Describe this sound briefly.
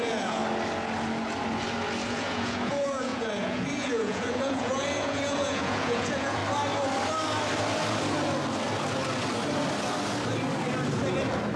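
A pack of dirt-track hobby stock race cars racing. The engines form a continuous loud wall of sound, their pitch rising and falling again and again as the cars accelerate and back off through the laps.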